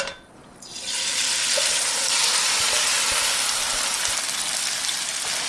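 Okonomiyaki batter of cabbage, bacon and chopped dumplings hitting hot oil in a non-stick frying pan: a loud, steady sizzle that starts suddenly about half a second in.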